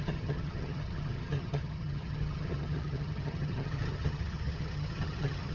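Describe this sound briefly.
Rail motorcar (speeder) running steadily down the track, its small engine and rolling noise even throughout.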